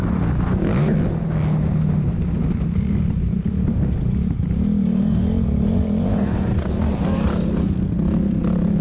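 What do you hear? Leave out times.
Motocross bike's engine heard from on board under hard race riding, its revs rising and falling continuously through throttle changes and shifts.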